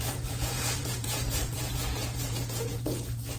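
Shaving brush loading on a shave soap puck: a quiet, fast, even run of soft scratchy swishes, several a second.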